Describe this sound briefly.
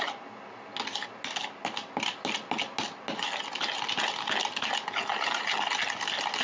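A spoon stirring and scraping quickly around a mixing bowl, working a thick miso dressing.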